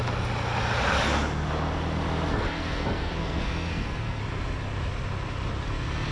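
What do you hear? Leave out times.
Loud, steady low rumble of wind buffeting the microphone while moving along a road.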